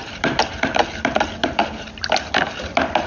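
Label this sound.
stirring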